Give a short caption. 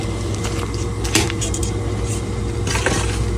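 Metal tongs clinking against a saucepan of stinging nettles boiling in water.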